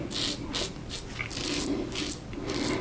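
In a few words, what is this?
safety razor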